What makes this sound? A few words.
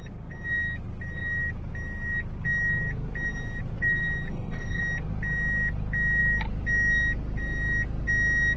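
reversing beeper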